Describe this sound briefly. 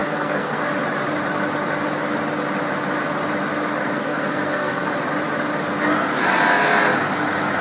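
Maho MH 700 C four-axis CNC milling machine running a program: a steady mechanical drone with several held steady tones.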